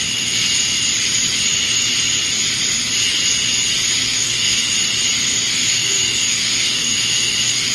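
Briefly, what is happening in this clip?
Summer night insect chorus: a steady high hiss of insects.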